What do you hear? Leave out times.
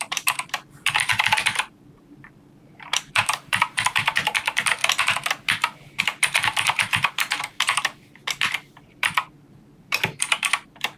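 Typing on a computer keyboard: quick bursts of keystrokes separated by short pauses.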